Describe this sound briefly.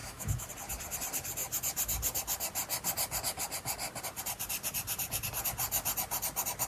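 Coloured pencil scratching fast back and forth on sketchbook paper, shading in long runs of quick strokes with short pauses between.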